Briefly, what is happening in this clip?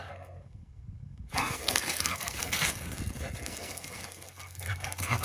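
A dog's paws scrabbling and scuffing on dry dirt and wood chips as it runs and turns about. The scratchy noise comes in two stretches.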